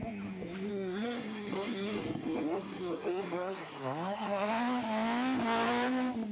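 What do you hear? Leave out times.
Rally car engine at full throttle on a gravel stage, its pitch climbing and dropping again and again with gear changes and lifts.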